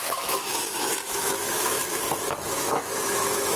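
Eggplant slices sizzling loudly in hot olive oil in a sauté pan just after a few tablespoons of water went in: a steady steaming hiss with scattered pops and crackles.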